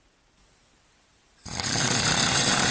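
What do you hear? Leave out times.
A person snoring loudly in sleep.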